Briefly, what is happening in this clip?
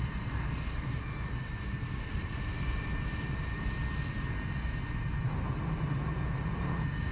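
Energica Eva electric motorcycle at speed: heavy wind rush on the microphone, with the electric motor's thin high whine drifting gently up and down as the speed changes.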